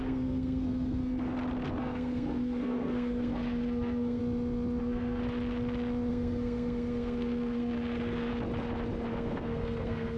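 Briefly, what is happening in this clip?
Motorcycle engine running at a steady cruise.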